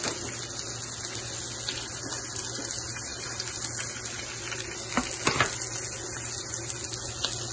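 Chopped onion, curry leaves and green chilli frying in hot oil in a nonstick pan: a steady sizzle, with two faint clicks a little past halfway.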